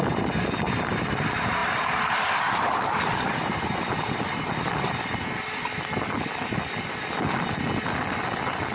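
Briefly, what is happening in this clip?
Wind rushing and buffeting over the microphone while riding.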